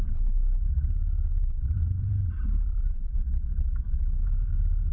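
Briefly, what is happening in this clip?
Off-road vehicle engine running at low revs, a steady low rumble that swells briefly a few times as the throttle is blipped.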